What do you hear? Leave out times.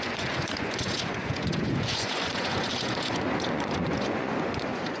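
Cellophane wrapping on a bunch of flowers crinkling in irregular sharp crackles as it is handled and laid down, over wind rumbling on the microphone.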